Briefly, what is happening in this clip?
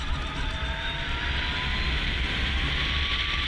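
Electric go-karts lapping an indoor track.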